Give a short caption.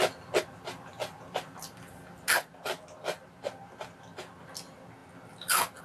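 Close-miked crunching of crispy snack sticks, honey twist snacks (kkul kkwabaegi) and Cheetos, being bitten and chewed.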